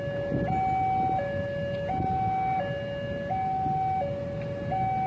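Railway level-crossing warning alarm sounding a steady two-tone signal, a higher and a lower tone alternating about every 0.7 s. This is the warning that a train is approaching. A low rumbling noise runs underneath.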